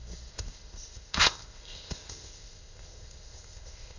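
A clip-on lapel microphone being handled and reattached after it fell off: faint small clicks and one loud knock on the microphone about one and a half seconds in.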